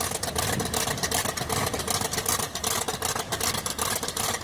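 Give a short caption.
Grumman F8F Bearcat's Pratt & Whitney R-2800 radial engine idling just after a cold start, propeller turning. A steady, loud run of rapid exhaust pulses that holds without a break.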